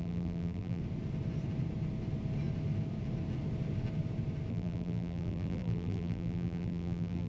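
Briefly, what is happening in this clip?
Steady cabin noise of a jet airliner climbing after takeoff: a deep, even rumble of engines and airflow.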